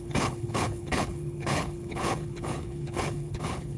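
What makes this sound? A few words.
spray bottle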